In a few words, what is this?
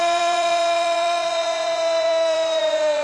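commentator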